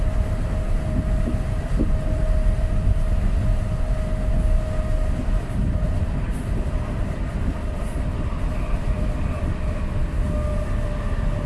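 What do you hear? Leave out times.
Interior of an ÖBB class 4020 electric multiple unit running at speed: a continuous rumble of wheels on the track.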